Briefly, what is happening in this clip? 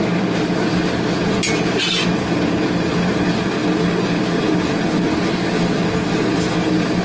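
Metal crepe spatula scraping and tapping against a crepe griddle a few times.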